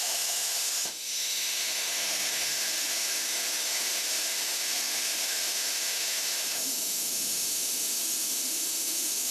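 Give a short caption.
R-Tech CNC plasma cutter's torch cutting 11 mm steel plate.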